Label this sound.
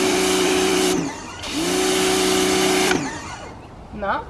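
pressure washer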